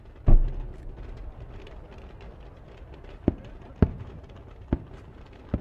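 Fireworks: one deep, low boom about half a second in, then four sharp cracks spaced over the following seconds, as a three-shaku (sanjakudama) shell climbs with small bursts going off along its rise.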